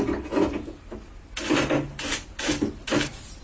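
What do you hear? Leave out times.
Hand screwdriver turning cross-head screws out of a sheet-metal appliance casing.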